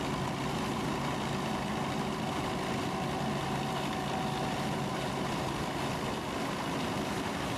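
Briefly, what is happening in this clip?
A vintage tractor's engine running steadily as it tows a trailed combine harvester through standing wheat, the combine's threshing machinery working.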